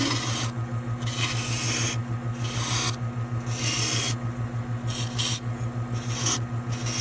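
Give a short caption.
Jet wood lathe running with a steady motor hum while a hand-held turning tool cuts into the spinning wood blank in a series of short scraping passes.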